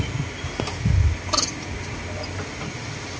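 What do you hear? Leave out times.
Baby monkeys eating at a wooden table: faint, scattered clicks and knocks of food and a china plate being handled.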